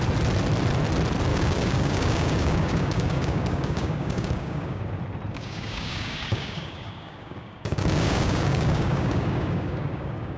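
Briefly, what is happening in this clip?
Fireworks barrage.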